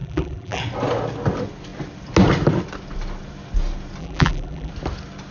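Kitchen clatter while cooking: a handful of sharp knocks and clacks of cookware and utensils, the loudest a quick pair about two and a half seconds in, over a low steady hum.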